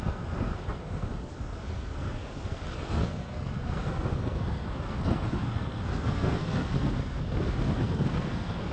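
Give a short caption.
Wind buffeting the microphone of a camera on a moving car, an uneven low rumble, with the car's road noise underneath.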